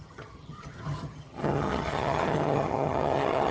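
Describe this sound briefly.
Oven door opening with a few clicks and knocks.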